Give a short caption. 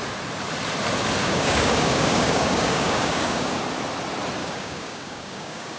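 Ocean waves.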